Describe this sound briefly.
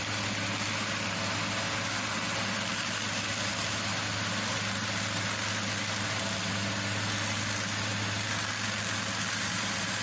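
Excavator-mounted Fecon Bull Hog forestry mulcher working: the diesel engine runs under load and the mulching drum spins, making a steady, unbroken drone as it chews through brush and small trees.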